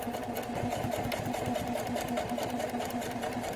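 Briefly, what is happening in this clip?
Electric sewing machine stitching a strip of lace onto fabric, its needle running in a fast, even rhythm of strokes with a steady motor hum.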